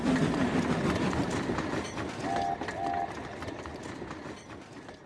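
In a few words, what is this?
toy train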